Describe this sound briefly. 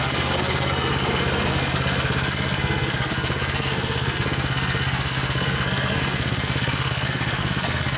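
The 9.5-horsepower Kohler engine of a Woodland Mills HM126 portable bandsaw mill running steadily at a low, idling pitch.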